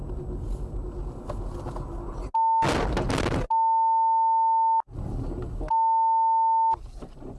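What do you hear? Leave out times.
Engine and tyre rumble heard from inside a car driving on a snow-covered road.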